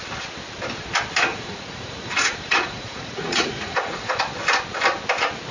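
Small, irregular clicks and taps, about a dozen, as a heater's ground wire is fitted and tightened onto a car battery terminal.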